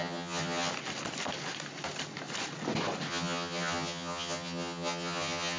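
Baby African grey parrot chicks making short, breathy begging huffs, irregular and mixed with small clicks.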